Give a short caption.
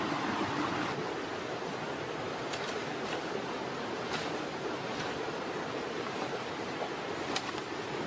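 Steady rush of a mountain stream and waterfall.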